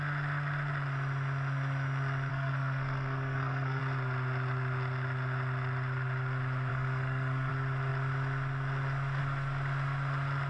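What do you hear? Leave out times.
Brushless electric motor and propeller of a radio-controlled plane, heard close up from underneath the plane.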